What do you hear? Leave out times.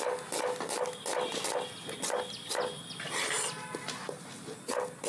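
Knife slicing an onion into thick pieces on a wooden chopping board.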